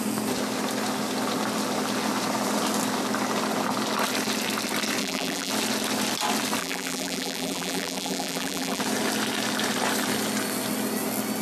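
DIY side-jet alcohol stove made from aluminium drink cans burning as it is left to burn out, a faint steady hiss with light crackling from its flame jets over a low hum. A single sharp knock sounds about six seconds in.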